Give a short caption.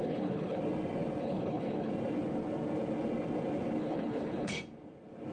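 Sledgehammer blows on a handled top tool held on red-hot steel on an anvil, six ringing strikes.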